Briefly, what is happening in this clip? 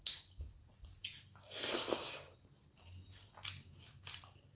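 Close-miked eating by hand: wet squishing of rice being mixed with fish curry on a steel plate.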